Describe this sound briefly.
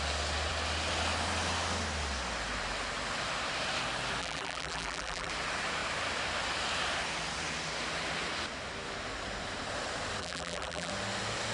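Cars driving slowly through deep floodwater, their engines running low while the water surges around them, over a steady hiss of heavy rain and rushing water.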